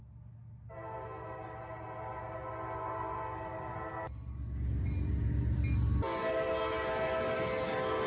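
CSX diesel locomotive sounding its multi-note air horn in two long blasts, the first about a second in and the second starting about six seconds in and still held at the end, as it approaches a grade crossing. The engine rumbles underneath and is most noticeable in the gap between the blasts.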